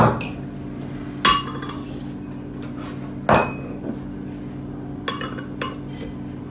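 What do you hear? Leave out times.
A small glass cup clinking against a glass jug as ingredients are poured and knocked out of it.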